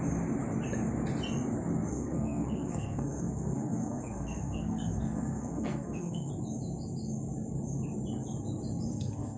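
Steady high-pitched cricket trill with runs of short chirps, over the scratch of chalk being drawn across a blackboard; two sharp taps near the end.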